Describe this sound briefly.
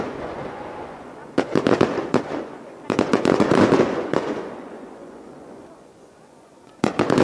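Aerial firework shells bursting in quick volleys of sharp bangs, each volley trailing off in echo.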